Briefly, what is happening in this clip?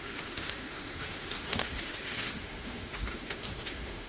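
Irregular crinkling and crackling of something being handled, with scattered sharp clicks over a low steady hiss.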